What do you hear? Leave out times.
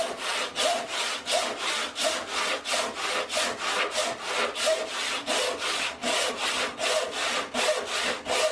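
Handsaw ripping down the grain of a softwood timber clamped in a bench vise, cutting kerfs in the timber's end. The strokes are steady and evenly repeated.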